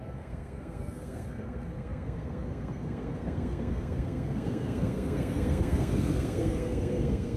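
SEPTA Silverliner IV electric multiple-unit train running along the platform, its wheels rumbling on the rails and growing louder as the cars come alongside, with a steady hum and one sharp clack about six seconds in.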